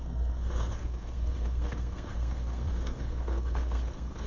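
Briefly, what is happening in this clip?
Artificial greenery stems and plastic leaves rustling and crinkling as they are handled and pushed into a wreath arrangement, with scattered small clicks. A steady low hum runs underneath.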